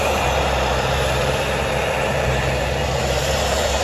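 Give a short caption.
Bobcat T590 compact track loader's diesel engine running steadily as the machine works brush at a distance.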